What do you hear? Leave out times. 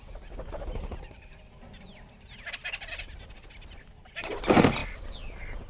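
Bird calls over a low steady nature background: short falling chirps and several longer calls.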